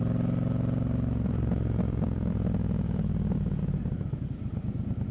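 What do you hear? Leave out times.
Triumph Bonneville Bobber's 1200 cc parallel-twin engine heard from the saddle.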